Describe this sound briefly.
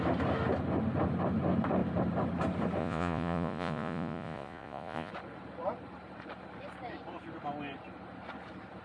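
Electric vehicle winch running under load, a whirring motor with a fast, even rattle, as it pulls a rolled-over SUV back upright.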